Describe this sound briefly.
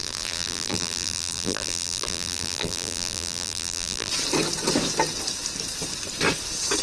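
Food sizzling in a pan while a utensil stirs it, giving scattered sharp clicks over the steady hiss.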